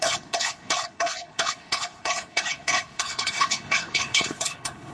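Metal spatula scraping and knocking against a metal cooking pan, about three strikes a second and quicker in the second half, the pan ringing briefly. Cooked Maggi noodles are being scraped out of the pan.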